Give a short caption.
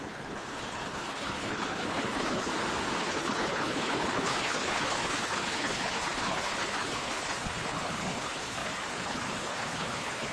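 A rushing creek.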